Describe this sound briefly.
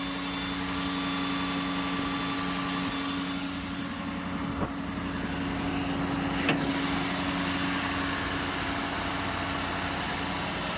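Ford 6.7 Power Stroke V8 turbodiesel idling steadily, with a few sharp knocks over it.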